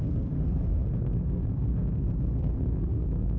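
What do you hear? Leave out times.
Loud, steady low road and engine rumble inside a moving car's cabin.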